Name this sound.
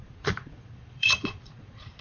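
electric screwdriver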